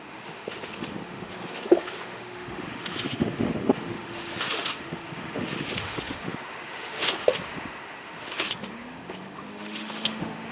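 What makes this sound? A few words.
outboard motor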